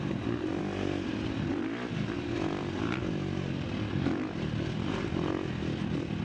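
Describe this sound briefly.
Husqvarna FX350's single-cylinder four-stroke engine running while the bike is ridden, its pitch rising and falling as the throttle changes.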